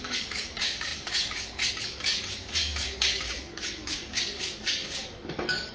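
Fillet knife honed on a sharpening steel: quick, even strokes of blade along rod, about four a second, each a bright metallic swish, stopping about five seconds in.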